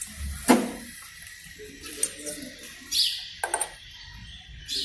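Steel pistons clinking against the metal rotor of a hydraulic PTO pump as they are handled and set into its bores: two sharp clinks, about a second in and again a few seconds later.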